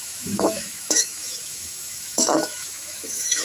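Metal spatula stirring and scraping sliced bitter gourd, potato and prawns around a metal frying pan, about four separate strokes, over a faint steady sizzle of the frying vegetables.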